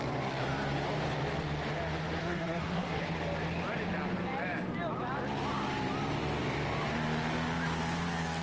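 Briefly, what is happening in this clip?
Several racing quads' engines revving through the gears, their pitch repeatedly winding up and dropping back as the quads accelerate down the straights and slow for the turns, with more than one machine heard at once.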